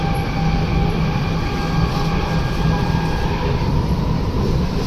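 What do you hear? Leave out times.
Inside a Kawasaki–Nippon Sharyo C751B metro train running between stations: a steady rumble of wheels and running gear, with faint whining tones that slowly rise and fall in pitch.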